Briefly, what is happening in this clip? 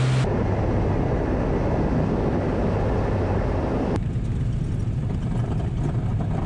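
Steady engine rumble and cabin noise of a moving vehicle.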